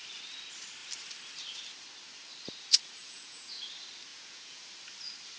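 A single sharp click about two and a half seconds in, the strike of a disposable lighter, over faint bird chirps.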